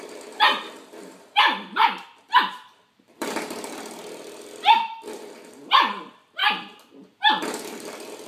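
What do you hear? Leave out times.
A small dog barking: about fifteen short, sharp barks in irregular clusters, with brief pauses between groups.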